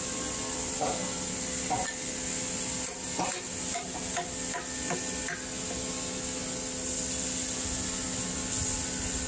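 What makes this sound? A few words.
chisel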